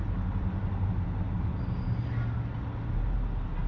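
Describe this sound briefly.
Sharp metal clicks and taps of a combination wrench working a nut on a truck axle's air-spring mount, over a steady low engine rumble.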